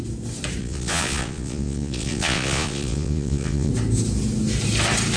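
Hands handling a freshly glued wooden inlay on paper and wiping it with a cloth rag: a few soft knocks and rustles, over a steady low hum.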